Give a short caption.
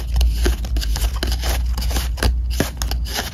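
Small cardboard game cards being pushed one at a time from one hand to the other, making many quick, irregular clicks and light rustles as card slides against card.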